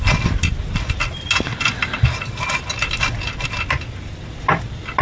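Wooden spatula stirring sautéed dates and roasted peanuts in a glass baking dish: irregular light clicks and taps of the spatula and nuts against the glass, the two sharpest near the end.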